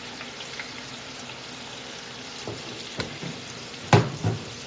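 Hot oil sizzling steadily in a deep fryer, with a few sharp knocks, the loudest about four seconds in.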